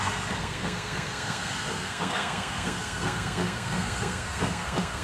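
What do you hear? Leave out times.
Clover Valley Lumber Co. 2-6-6-2T Mallet tank steam locomotive No. 4 working a freight train past at close range.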